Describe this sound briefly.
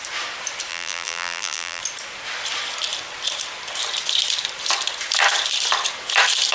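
Metal push-button switches being handled.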